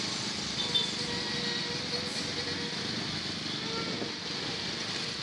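Steady din of busy street traffic, small motorcycle engines running among cars.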